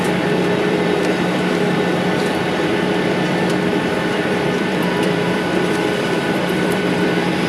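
Steady cabin drone of a Boeing 737-800 taxiing after landing, heard from inside the cabin: its CFM56 jet engines near idle under a constant low hum.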